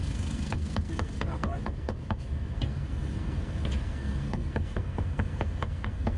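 Cleaver chopping roast pork and offal on a thick wooden chopping block: quick runs of sharp knocks, about three to four a second, with a short pause about midway.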